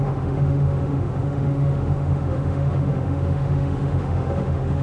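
Twin Ilmor 5.3-litre V8 sterndrive engines running at idle in gear, a steady low drone with no change in speed.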